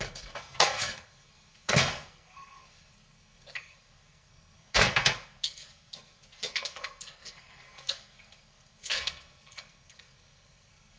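Irregular knocks and clatter of a metal ladle in a cooking pot and of boiled spider crabs being lifted out and set down in a glass bowl, about eight separate strikes with the loudest about one and a half seconds in and about four and a half seconds in.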